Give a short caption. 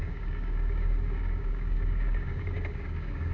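ATV engine running while riding a rough dirt trail, its drone swelling and easing with the throttle.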